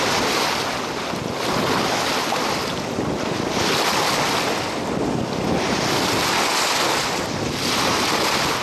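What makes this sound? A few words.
waves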